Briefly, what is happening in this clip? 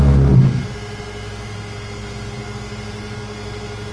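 X-Carve CNC router's stepper motors driving the gantry along its axis, a loud, steady, pitched hum.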